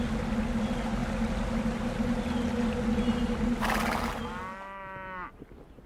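A steady hum with a low, even tone for about four seconds, cut off by a short rush of noise; then a cow lows once, a call under a second long that drops in pitch at the end, and faint knocks follow.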